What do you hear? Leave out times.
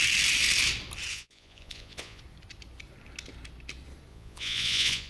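Clicks and rattles of AA batteries being pushed into a plastic battery holder.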